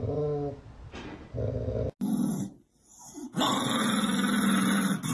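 A golden retriever growling in two short grumbles. After a cut, a small white dog growls louder and without a break from a little past halfway.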